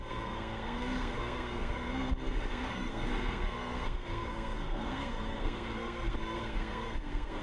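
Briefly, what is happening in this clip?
Dirt bike engine running under way.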